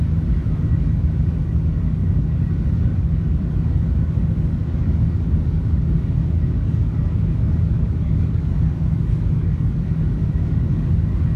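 Airliner's jet engines and takeoff roll heard inside the passenger cabin: a loud, steady low rumble.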